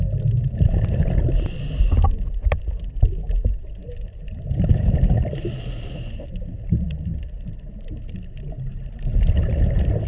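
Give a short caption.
A scuba diver breathing underwater through a regulator. About five breaths come at uneven intervals, each a short hiss paired with a rumbling gush of exhaled bubbles.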